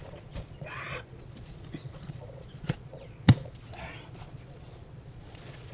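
Two sharp knocks, the second louder, about halfway through, amid light rustling of rotten palm-trunk debris being handled. A bird calls twice in the background over a steady high insect whine.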